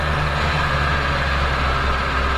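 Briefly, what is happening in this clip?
Snowmobile engine running steadily while the sled is ridden, heard close up from the handlebars.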